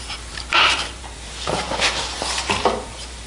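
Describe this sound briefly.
Hitachi pneumatic nailer firing nails into a plywood strip.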